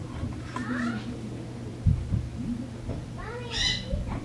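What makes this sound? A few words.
vocal call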